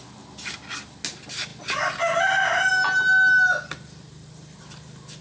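A rooster crows once, about one and a half seconds in: one long call that rises, then holds steady and breaks off. Light knife taps on a plastic cutting board sound around it as papaya is sliced.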